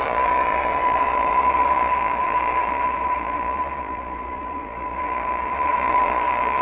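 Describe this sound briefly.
Tram D-80 CB radio's speaker playing a steady 1 kHz test tone from a signal generator over receiver hiss, during SINAD receive alignment. The hiss level against the tone is what the SINAD reading measures.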